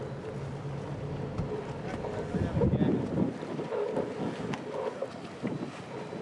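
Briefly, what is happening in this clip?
Wind gusting on the microphone over choppy water, with waves lapping and splashing, rising and falling in strong gusts.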